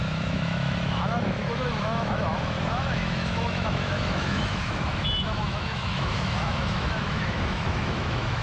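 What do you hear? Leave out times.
Motorcycle running steadily through city traffic, heard from the rider's seat with a constant low rumble of engine and wind on the microphone. Other vehicles pass close by.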